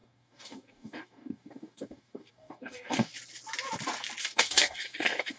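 Trading cards and foil pack wrappers being handled: soft clicks, taps and rustles, sparse at first and busier from about halfway, over a faint steady low hum.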